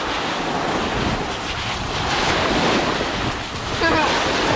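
Small waves washing up on a sandy beach, mixed with wind buffeting the microphone.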